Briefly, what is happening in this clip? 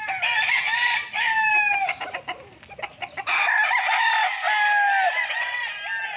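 Several tethered gamecocks crowing over one another, one crow after another with hardly a break.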